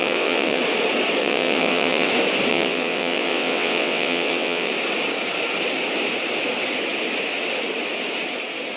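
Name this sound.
background noise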